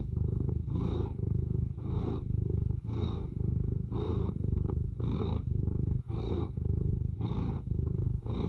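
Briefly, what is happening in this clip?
Domestic tabby cat purring close up.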